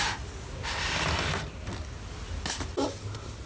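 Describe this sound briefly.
Books being slid out of a shelf and handled: paper and card covers rubbing and scraping against each other, with several light knocks and taps as they are moved.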